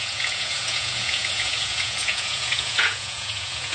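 Garlic and green chilli paste sizzling and crackling as it starts to fry in hot ghee in a kadai, with a brief knock about three seconds in.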